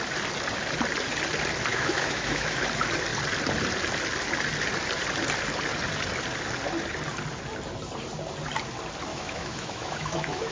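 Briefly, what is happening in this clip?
Hot-spring water running steadily into an open-air bath, with a couple of small drips or splashes.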